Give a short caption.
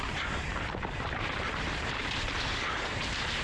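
Steady wind buffeting on an action camera's microphone as a Canyon Strive enduro mountain bike descends a dirt trail at speed, with tyre noise and frequent short knocks and rattles from the bike going over bumps.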